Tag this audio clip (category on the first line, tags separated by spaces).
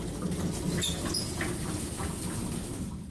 Sound effects > Other mechanisms, engines, machines
3D ambisonics binaural elevator spatial